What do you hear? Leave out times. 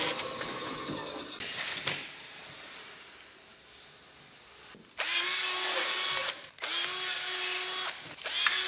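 A bench-mounted horizontal drilling machine running and drilling into the metal frame rail of a pleated window screen, in long stretches with brief breaks.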